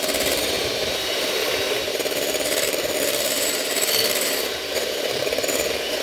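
Electric hand mixer running steadily, its beaters whisking butter in a bowl.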